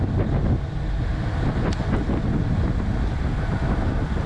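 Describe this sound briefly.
Wind buffeting the microphone of a camera on a road bike speeding downhill: a steady, loud low rumble.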